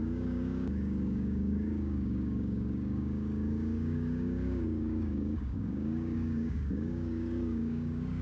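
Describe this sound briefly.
Can-Am ATV engine running under constantly changing throttle, its pitch climbing and falling as it is revved and eased off.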